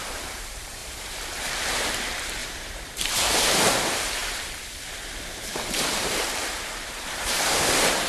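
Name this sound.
ocean waves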